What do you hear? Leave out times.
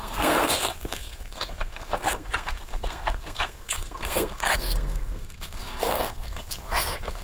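Close-up eating sounds: wet chewing and smacking of sauce-soaked yuba (tofu skin) and noodles in spicy broth.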